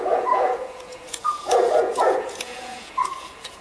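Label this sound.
dog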